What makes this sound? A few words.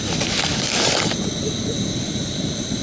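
handling noise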